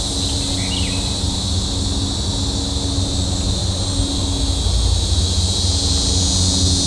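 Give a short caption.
A steady, dense chorus of insects.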